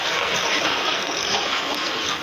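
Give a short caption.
Sea water sloshing and splashing in a steady rush, with no clear engine tone.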